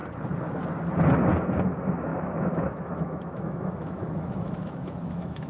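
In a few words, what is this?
thunderstorm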